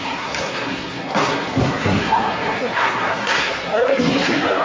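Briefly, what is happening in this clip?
Youth ice hockey play: sticks and puck clacking and knocking, with sudden sharp impacts scattered through, over indistinct spectator voices.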